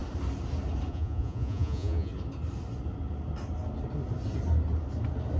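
Seibu 30000 series electric train running along the track, heard from inside the car: a steady low rumble with a few sharp clicks.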